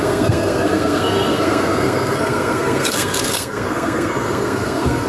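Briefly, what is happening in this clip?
Steady street background noise with a low traffic rumble.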